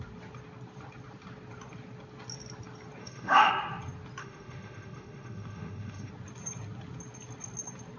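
Two Formosan mountain dog puppies eating from a metal bowl: small repeated clicks of chewing and licking, with one short, much louder sound a little over a third of the way in.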